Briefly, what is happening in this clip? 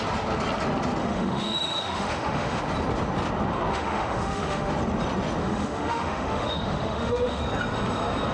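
Articulated electric tram passing close by on street rails: a steady rumble of wheels on track.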